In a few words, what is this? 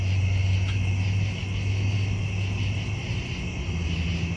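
crickets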